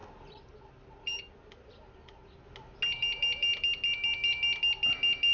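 Electric fence energizer alarm going off: one short high beep about a second in, then from about halfway a fast, evenly pulsing high-pitched beeping, about seven pulses a second, that drops quieter near the end. The fence has been put into alarm, which switches the alarm relay.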